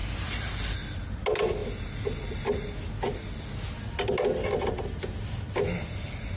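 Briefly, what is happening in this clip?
Irregular metallic clicks and knocks with a short ring, coming in clusters, as a wrench and a gauge hose fitting are worked on a refrigeration compressor's service valve. A low steady hum sits underneath.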